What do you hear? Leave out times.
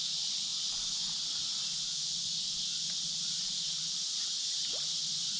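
Steady, high-pitched chorus of insects shrilling without a break, with a few faint ticks here and there.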